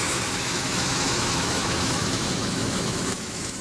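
Fireball of burning molten paraffin wax, thrown up when squirted water sinks into the hot wax, boils and sprays the wax into the flame: a steady rushing noise of flame that drops off about three seconds in as the fireball dies back.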